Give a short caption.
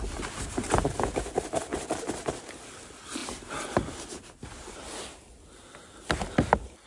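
Handling and clothing noise from someone moving about in falling snow: a snow-covered jacket rustling.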